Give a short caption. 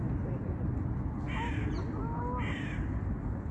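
Birds calling.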